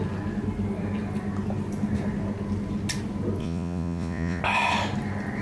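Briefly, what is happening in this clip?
Close-miked wet eating sounds as a lime wedge is squeezed by hand over a steel plate and sucked.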